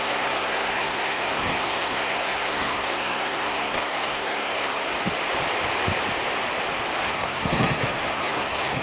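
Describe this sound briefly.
Steady rain falling on waterlogged grass and standing floodwater, an even hiss with scattered sharp ticks of single drops hitting close by.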